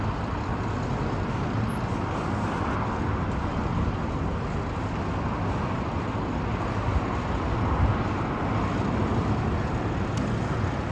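Airbus A350-900 airliner's Trent XWB turbofans heard from below on landing approach with the gear down: a steady, distant jet rumble that grows slightly louder in the second half. Wind buffets the microphone briefly near the end.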